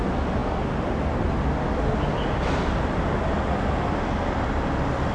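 Steady road-traffic noise, a constant low rumble with no clear separate events.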